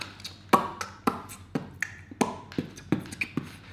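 Loud, wet lip smacks and mouth clicks close to the microphone, about a dozen at an irregular pace, as if smacking the lips while chewing.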